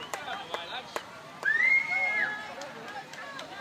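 Several people talking indistinctly at once, with scattered clicks and knocks. A loud high-pitched call, held for about a second, comes about halfway through.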